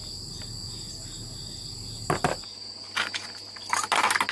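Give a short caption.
Steady chirring of crickets.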